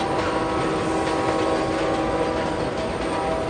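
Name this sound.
train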